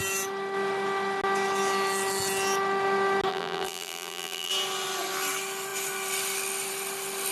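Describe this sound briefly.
Stationary woodworking machines (a jointer, a table saw and a thickness planer) running and cutting wood: a steady whine over the hiss of the cutters, changing abruptly several times.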